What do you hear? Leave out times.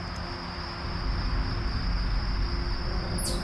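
Insects trilling steadily on one high note.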